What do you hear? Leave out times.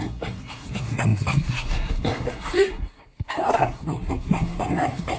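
A small Shih Tzu dog panting and scampering about on carpet, with soft thumps and knocks of movement and a few short vocal sounds.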